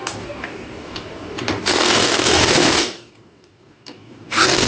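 Cordless impact wrench hammering bolts tight on a car's front suspension: one burst of about a second, a pause, then a second burst starting near the end, with a few light handling clicks before the first.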